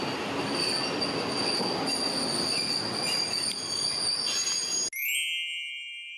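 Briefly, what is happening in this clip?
Hiroden 3100-series articulated streetcar running away from the stop, its wheels squealing with a steady high whine over the rumble of the rails.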